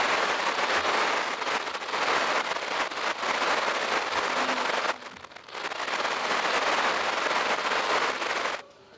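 Audience applauding loudly and steadily, with a brief dip about four and a half seconds in, then cutting off sharply near the end.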